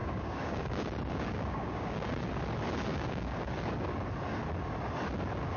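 Intermodal freight train cars loaded with highway trailers rolling past at close range: a loud, steady rumble and rush of wheels on rails, with wind buffeting the microphone.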